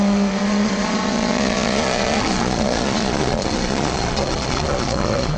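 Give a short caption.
Lada VFTS rally car's four-cylinder engine heard from inside the cabin, running hard at high revs under full racing load.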